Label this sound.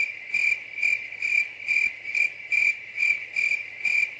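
cricket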